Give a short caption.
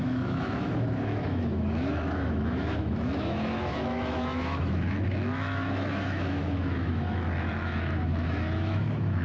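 Mud-bogging trucks' engines revving hard as they plough through a mud pit, the pitch swinging up and down over and over as the throttle is pumped.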